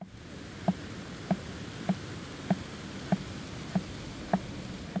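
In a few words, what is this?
knocking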